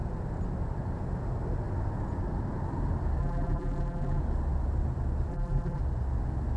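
Steady low rumble of a stationary car, heard from inside the cabin through a dashcam microphone. The deepest part swells a little in the middle.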